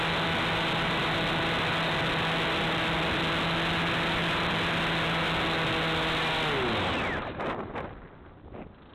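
Radio-controlled model aircraft's motor and propeller, heard from the onboard camera, running at steady high throttle over a loud rush of air. About seven seconds in the pitch falls away as the throttle is cut, leaving wind buffeting the microphone.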